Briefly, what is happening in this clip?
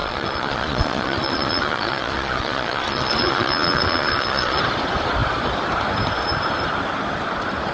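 Ride-on 1/8-scale miniature train rolling along its track: a steady rumble of small steel wheels on rail, with an occasional sharp click and a faint high squeal now and then.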